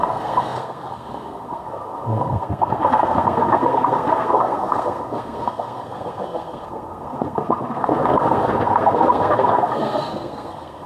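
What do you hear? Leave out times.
Scuba diver breathing through a regulator underwater.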